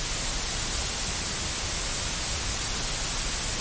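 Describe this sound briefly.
Steady white noise: an even, unchanging rush with no other sounds.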